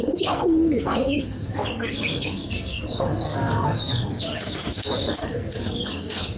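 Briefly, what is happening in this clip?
Doves cooing inside a wooden coop.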